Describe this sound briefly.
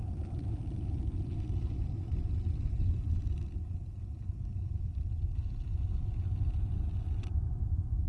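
Wind rumbling on the microphone of a camera in a high-altitude balloon's payload. It is a steady low rumble that swells and eases.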